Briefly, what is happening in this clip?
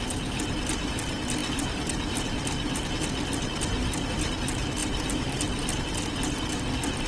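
K'nex plastic model four-cylinder engine running under solar power.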